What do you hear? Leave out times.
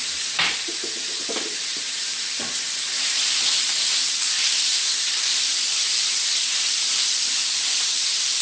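Thin-sliced steak sizzling steadily on a hot electric Blackstone griddle.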